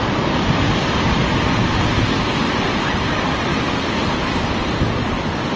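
Heavy storm surf breaking and washing onto a beach, a steady noise without let-up, with wind rumbling on the microphone.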